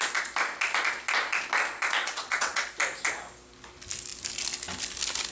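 Hand clapping, about four to five claps a second, stopping about three seconds in.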